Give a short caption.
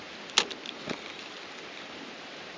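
Steady rush of flowing creek water.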